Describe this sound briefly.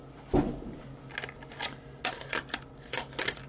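Calculator handled and its keys pressed.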